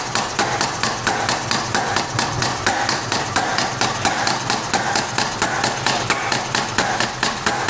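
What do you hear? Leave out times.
Model compressed-air hit-and-miss engine with a flyball governor, running in hit-and-miss mode. Its valve gear and latch make an even, rapid rhythm of sharp metallic clicks.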